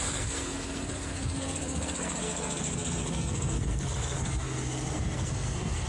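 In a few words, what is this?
helicopter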